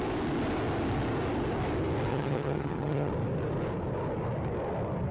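F-35A Lightning II's single Pratt & Whitney F135 jet engine running in afterburner as the fighter flies past and climbs away, a loud, steady roar whose hiss thins out from about three and a half seconds in as the jet recedes.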